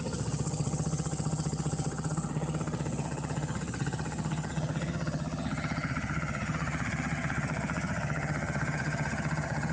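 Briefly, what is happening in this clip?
MTD B135 riding lawn tractor's engine running steadily at idle while the tractor stands still.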